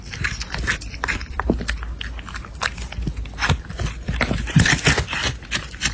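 Cat chewing and crunching a Churu Rolls treat stick: a run of faint, irregular crunches and clicks, a little louder about two-thirds of the way through.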